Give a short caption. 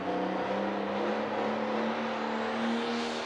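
Pro Stock pulling tractor's turbocharged diesel engine at full load pulling the sled.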